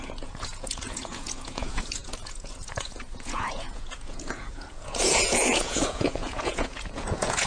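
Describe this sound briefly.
Close-up eating sounds of a person eating long starch noodles in soup: several loud slurps, with wet chewing and small clicks between them.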